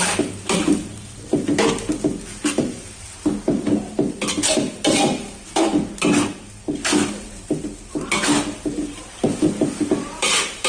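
Spatula scraping and knocking against a metal wok as rice vermicelli is stirred, in irregular strokes about two a second.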